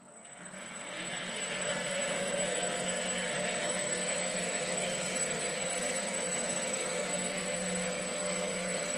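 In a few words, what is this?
machine spindle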